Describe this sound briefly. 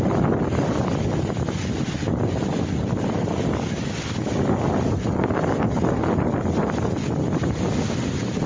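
Wind buffeting the camera's microphone.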